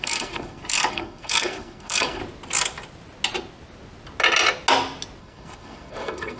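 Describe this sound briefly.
A steel wrench clinking and clicking against hydraulic hose fittings on a tractor frame.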